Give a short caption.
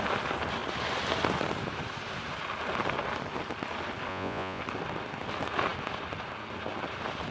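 Mountain bike riding over snow: a steady crackling hiss of the tyres on the snow, broken by a few sharp knocks and clicks from the bike.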